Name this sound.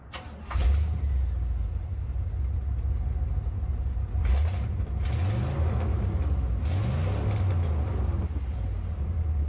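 car engine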